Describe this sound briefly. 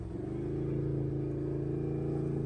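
Can-Am Outlander 650 ATV engine running through a Straightline Performance aftermarket exhaust, revving up and down over and over under throttle.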